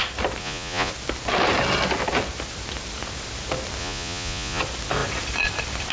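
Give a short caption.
Irregular small knocks and clicks of a plate and its contents being handled while seated.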